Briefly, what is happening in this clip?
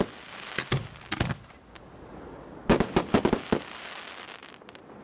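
Aerial fireworks display firing in quick succession.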